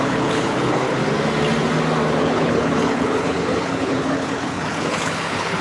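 Off-road vehicle engine running steadily, with a noisy hiss over it.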